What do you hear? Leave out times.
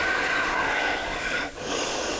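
A woman breathing audibly and slowly while holding downward-facing dog: two long breaths.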